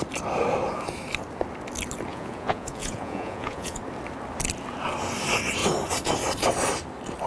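Close-miked biting and chewing of a soft boiled potato: mouth sounds with many small clicks and smacks, picked up by a lapel microphone on the chest.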